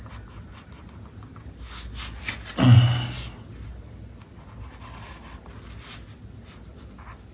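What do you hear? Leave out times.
Mechanical pencil lightly sketching on paper, in faint short scratching strokes.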